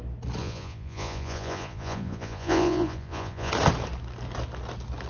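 Rummaging through a cardboard box of shoes: packaging rustling and crinkling, with a few small handling knocks.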